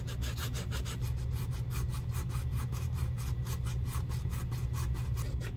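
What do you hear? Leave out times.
A small square of sandpaper rubbed by hand in quick back-and-forth strokes along the top edge of a leather handbag, sanding down the worn edge to prepare it for a fresh edge coat.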